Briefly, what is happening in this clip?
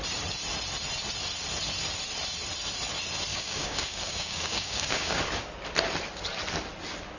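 Clear plastic sheeting rustling and crinkling as a raccoon dog noses and paws through it, in irregular flurries with brief lulls.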